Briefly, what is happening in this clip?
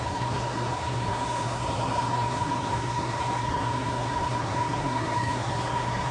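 Steady background hiss with a constant high-pitched whine and a low hum, unchanging, with no distinct events.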